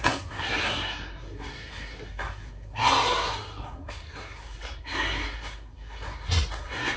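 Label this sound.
breathing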